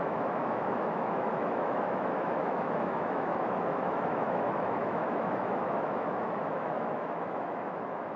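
A steady, even rushing noise with no pitch. It holds level, then fades out over the last few seconds. The last piano notes die away at its very start.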